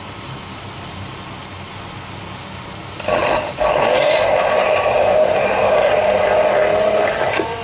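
Immersion blender switched on about three and a half seconds in, whirring with a high, slightly wavering whine as it grinds toasted sesame seeds with a little water into a paste. It falls off briefly a couple of times near the end.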